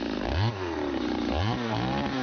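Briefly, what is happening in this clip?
Two-stroke chainsaw cutting into a tree trunk in a felling cut.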